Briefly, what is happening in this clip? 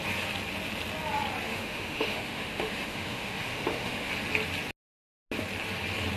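Onions, tomatoes and ginger-garlic paste sizzling in oil in a non-stick frying pan, being sautéed until the raw smell of the ginger-garlic is gone. A wooden spatula stirring the mix gives small scrapes and taps against the pan.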